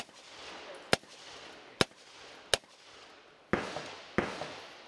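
Heckler & Koch semi-automatic rifle firing eight shots: a quick double near the start, then single shots about a second or less apart. The last three ring out with a longer echo.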